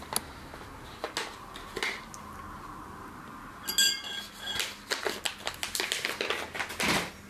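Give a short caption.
Crinkling and rustling of a paper supplement sachet being torn open and handled, with scattered clicks and taps.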